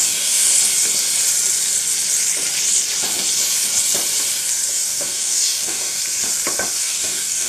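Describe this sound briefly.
Sliced onions sizzling in hot oil in an aluminium pressure cooker pot, being sautéed until half done. A wooden spatula scrapes and knocks against the pot at irregular moments while stirring them.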